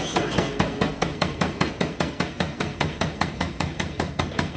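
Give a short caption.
Demolition excavator's hydraulic crusher jaws biting into a concrete bridge girder over the running machine.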